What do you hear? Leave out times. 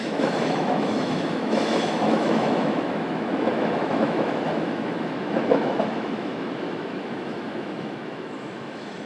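A passing train.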